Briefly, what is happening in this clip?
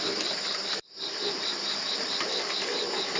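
Steady high-pitched insect trill, pulsing quickly, with rustling of dry palm-leaf thatch and a few light clicks and knocks as the leaves are tied onto bamboo battens.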